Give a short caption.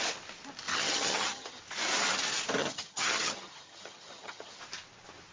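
Tent fabric of a truck camper's fold-out room being pulled down and gathered up.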